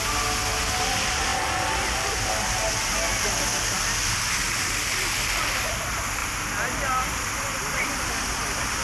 Fountains at Krynica-Zdrój, Polska - (648 BI) walk around fountains and further
Walk around fountains and further down the park.
Recorded with DPA 4560 on Sound Devices MixPre6 II.